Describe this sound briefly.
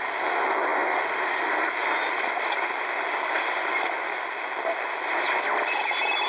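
Static and hiss from the speaker of a 1970 Hitachi Hi-Phonic WH-888R portable AM/shortwave radio as it is tuned, with no clear station.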